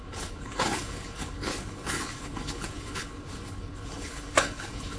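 Soft rustling and crinkling of a paper towel as fried pork cubes are shifted in a bowl to blot off the oil, over a low steady hum, with one sharp light click near the end.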